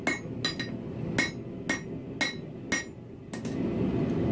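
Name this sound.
hammer on anvil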